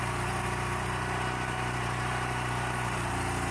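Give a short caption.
Small engine of a self-propelled guard rail post driver running steadily, powering the hydraulics.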